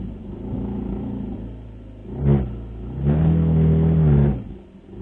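Racal MC 125 dirt bike engine revved in bursts: a quick throttle blip about two seconds in, then a longer rev that rises and falls over more than a second, and another blip at the end, with the engine running unevenly in between.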